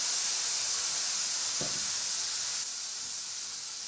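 Beer poured into a hot sauté pan, hissing and sizzling loudly as it deglazes and boils off in a burst of steam. The hiss drops down a step about three quarters of the way through and carries on more quietly, with a light tap about two seconds in.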